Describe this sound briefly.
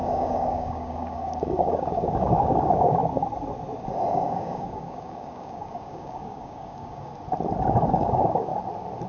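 Scuba diver breathing through a regulator, recorded underwater.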